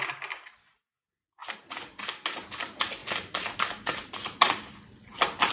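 A deck of oracle cards being shuffled by hand: a fast, uneven run of soft clicks and flicks as the cards slide and slap against each other. It starts about one and a half seconds in, after a moment of dead silence.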